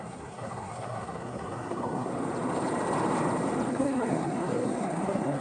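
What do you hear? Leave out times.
Helicopter running.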